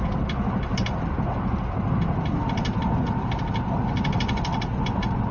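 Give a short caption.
Haruka airport express train running at speed, heard on board: a steady rumble from the running gear with frequent clicking and rattling.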